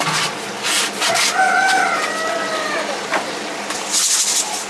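A rooster crowing once, a single drawn-out call of just over a second starting about a second in, among a few sharp clicks and knocks.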